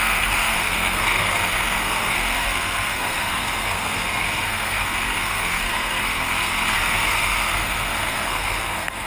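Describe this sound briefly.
Wind rushing over a helmet-mounted camera as a dirt bike is ridden along a paved road, with the bike's engine running underneath.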